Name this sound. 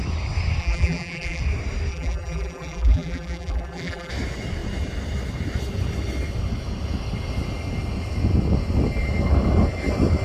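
jet airliner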